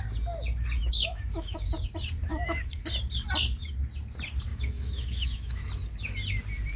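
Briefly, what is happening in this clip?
Young chickens peeping and clucking as they peck at feed, many short high cheeps following one another throughout.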